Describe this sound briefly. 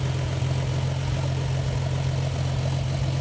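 Off-road buggy engine running at a steady idle.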